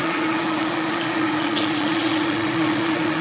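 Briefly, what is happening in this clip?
A steady background hum holding one unchanging mid-pitched tone over an even hiss.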